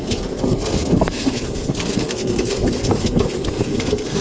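Steady rumble and rattle of a pony-drawn chariot rolling over grass, its wheels and frame knocking and clicking continuously.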